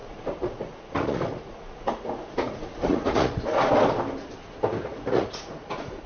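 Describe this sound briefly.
Irregular knocks and clatter of tools and parts being handled on a repair workbench.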